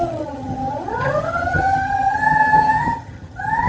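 A small child's long wordless vocal glide: the voice slides down, then climbs and holds a high note for a couple of seconds, followed by a shorter falling call near the end.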